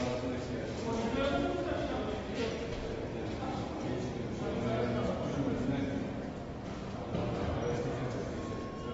berlin, urban hospital, ground level, 6 elevators, people moving, shuffling, steps
Berlin, Germany, 11 January 2010, 14:45